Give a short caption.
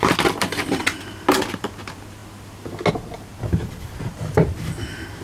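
Short pieces of cut pallet wood knocking and clattering against each other as they are handled and stacked, a handful of sharp wooden knocks with brief scuffing between them.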